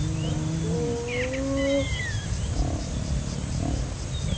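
Spotted hyenas calling: long calls that rise in pitch during the first two seconds, one starting as another ends, then softer calls.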